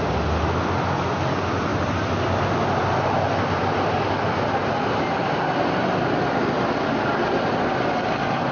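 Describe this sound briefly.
Small go-kart engines running as karts lap the track.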